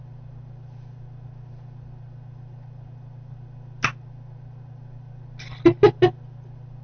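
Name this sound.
laugh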